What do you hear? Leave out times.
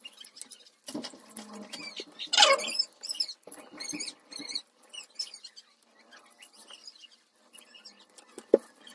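Close-up crackling, scratching and peeling as thin adhesive paper backing strips are picked up and pulled off a sand-art board by fingers and a pin.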